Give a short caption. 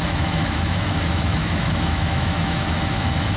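Steady low rumble of a working commercial kitchen, with a faint steady hum.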